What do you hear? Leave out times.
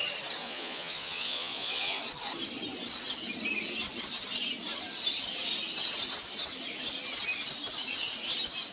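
Many birds calling at once: a dense, high-pitched chorus of chirps and screeches.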